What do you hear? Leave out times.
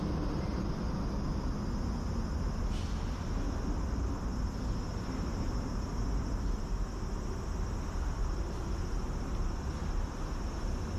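A cat eating wet food from a metal dish, with a few faint clicks, over a steady low outdoor rumble.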